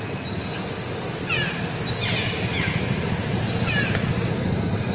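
Baby macaque crying with short high-pitched calls, each falling in pitch, about four of them starting one and a half seconds in.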